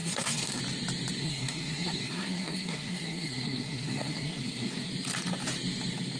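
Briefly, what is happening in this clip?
A flexible plastic spouted juice pouch is handled and squeezed to pour into a glass mug, over a steady background hiss.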